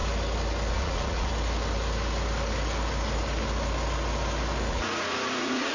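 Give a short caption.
Carbureted, naturally aspirated 454 LSX V8 making a full-throttle sweep pull on an engine dyno.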